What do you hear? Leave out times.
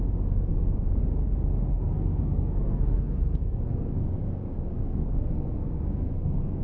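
Steady tyre and wind noise inside the cabin of a Tesla electric car at highway speed, a low rumble with no engine note.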